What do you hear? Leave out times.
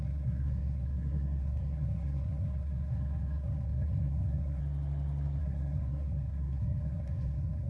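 1982 Ford F-150 engine running steadily under way at low speed, heard loud inside the cab, its exhaust broken just after the manifold. A steady low drone.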